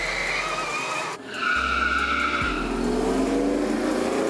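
Tires squealing on Ford F-150 Lightning pickups spinning their wheels at the drag strip's start line. The sound breaks off briefly about one and a half seconds in, and a second, louder squeal follows. In the last two seconds a pickup's V8 revs up with a rising engine note.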